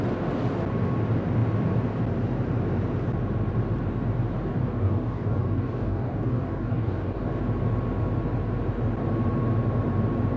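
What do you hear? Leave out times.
Steady low hum of a containership's machinery and ventilation, heard inside its accommodation, with a faint steady whine above it.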